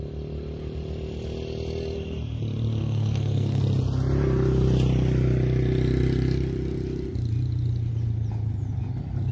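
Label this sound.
vehicle engine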